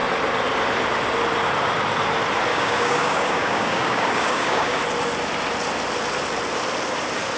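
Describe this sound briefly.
Semi-truck driving past.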